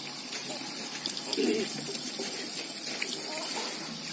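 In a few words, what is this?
water tap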